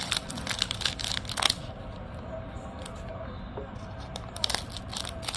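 Foil wrapper of a trading-card pack crinkling and tearing as it is opened, in two spells of quick crisp rustles, the second starting about four and a half seconds in.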